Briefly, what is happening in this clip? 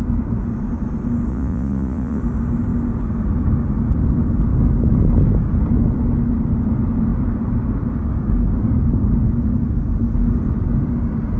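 Nissan Note e-Power driving on a winding road.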